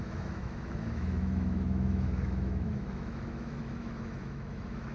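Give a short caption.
Sea-Doo personal watercraft engine running, its pitch sagging and picking up again several times as the throttle is eased and reopened. It settles lower and quieter for a stretch.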